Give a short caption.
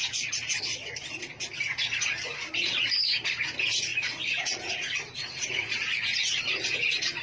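Many caged birds chirping and chattering at once in a dense, unbroken chorus, with lower calls scattered underneath.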